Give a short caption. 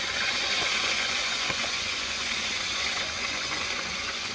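Chicken pieces browning in hot oil in a pot, sizzling steadily, with a few light clinks of a fork against the pot as the pieces are turned.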